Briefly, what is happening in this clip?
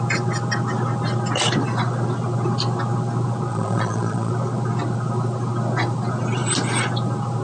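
Small irregular ticks and clicks of a fine brush working oil paint on a painting panel, with a few louder clicks scattered through, over a steady low room hum.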